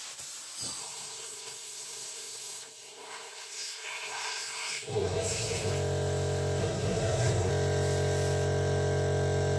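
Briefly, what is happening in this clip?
Compressed air hissing from an air blower gun, blowing leftover powder out of a powder coating gun, in two long blasts with a short break between them.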